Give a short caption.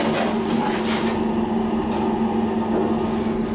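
1974 DEVE hydraulic elevator in travel: a steady low hum runs throughout.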